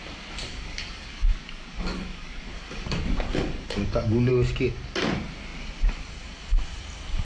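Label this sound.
frying pan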